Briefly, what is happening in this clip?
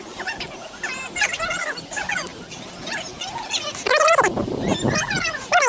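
Camera being handled.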